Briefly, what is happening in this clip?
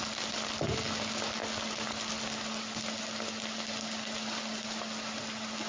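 Chopped onions sizzling as they fry in hot olive oil in a pan, with the spoon clicking and scraping against the pan as they are stirred.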